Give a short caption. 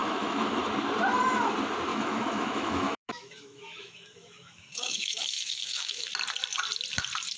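Food frying in hot oil in a steel kadai.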